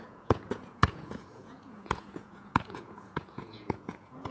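Football being juggled with the feet, each touch a sharp knock on the ball, about ten irregular touches at roughly two a second.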